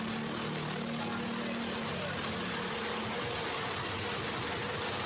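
Bus engine idling: a loud, steady rumble with a low hum and a fainter, higher steady tone.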